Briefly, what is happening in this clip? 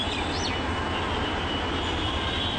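Diesel train running with a steady low rumble.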